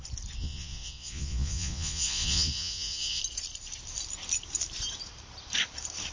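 Running footsteps thudding and swishing through grass, over a steady high hiss.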